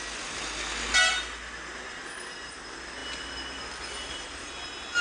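A vehicle horn gives two short toots about four seconds apart over steady road traffic noise.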